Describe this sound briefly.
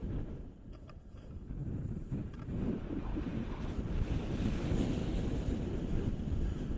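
Wind buffeting a handheld action camera's microphone in flight under a tandem paraglider.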